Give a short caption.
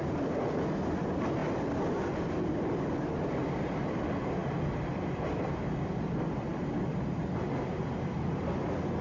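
Nankai 2300 series electric train heard from inside the passenger car, running along.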